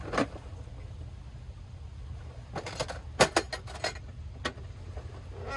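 A steel Stanley Classic lunch box set down on a folding stool with a knock, then its metal latches snapping open in a quick run of sharp clicks a few seconds in. The lid swings open with a short scrape near the end. A low steady rumble runs underneath.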